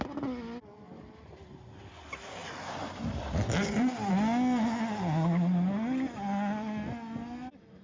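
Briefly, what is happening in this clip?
Rally cars at full competition pace passing through a bend one after another: engines revving hard, the pitch rising and dropping with each lift-off and gear change, with tyre squeal as they slide through the corner. The loud passes come again and again, with quieter stretches between as each car drives away.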